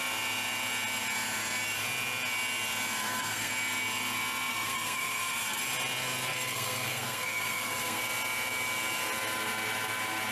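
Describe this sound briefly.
Radio-controlled scale model EC135 helicopter hovering, its engine and spinning rotors giving a steady, high-pitched whine.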